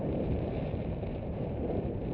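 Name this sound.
wind noise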